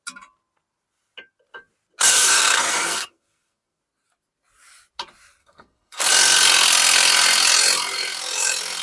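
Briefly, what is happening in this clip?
DeWalt 20V cordless impact wrench hammering the ball joint nuts loose on a Toyota Camry's lower control arm, in three bursts.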